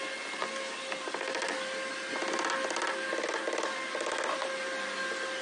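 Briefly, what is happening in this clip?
Roofing work: short bursts of rapid knocks, several clusters over the stretch, over a steady mechanical hum.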